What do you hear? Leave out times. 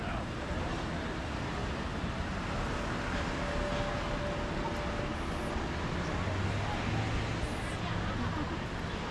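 City street traffic noise.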